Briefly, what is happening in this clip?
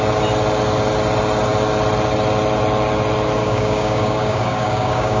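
Engine-driven balloon inflator fan running steadily at one unchanging pitch, blowing cold air into a hot air balloon envelope laid out on the ground.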